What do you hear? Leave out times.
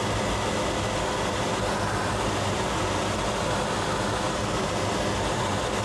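Steady whirring hum of a fan, even and unchanging, with a low drone underneath.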